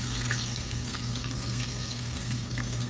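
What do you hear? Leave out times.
Chicken pieces sizzling steadily in a skillet of hot frying oil, with a few faint clicks from metal tongs.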